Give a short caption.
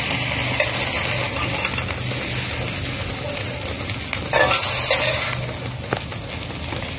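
Food sizzling steadily in a frying pan, with scattered sharp clicks of a metal spoon against the pan as the food is stirred.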